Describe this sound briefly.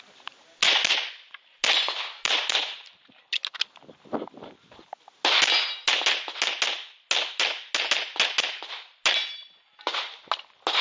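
A shot timer's short start beep.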